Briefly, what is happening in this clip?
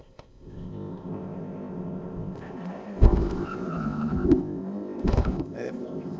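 Rally car engine heard from inside the cabin.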